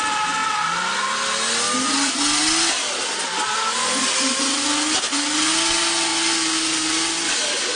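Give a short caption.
Toyota JZX drift car's straight-six engine revving hard, its pitch swinging up and down again and again, with tyres squealing as the car drifts through corners, heard from inside the cabin.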